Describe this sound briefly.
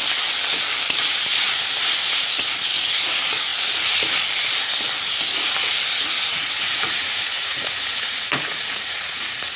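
Mashed boiled bitter gourd sizzling steadily in hot oil in a metal kadai, stirred with a steel spatula that scrapes the pan and gives a few sharp taps.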